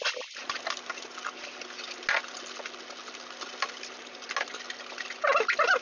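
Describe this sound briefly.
Goat meat hot pot bubbling at a boil in a wide pan, with irregular pops and clicks of bursting bubbles.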